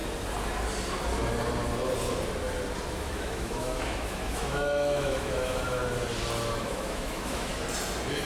Sofia, Bulgaria, Metro 'Serdika' - Blind busker
Blind man singing in the metro passage. Binaural recording.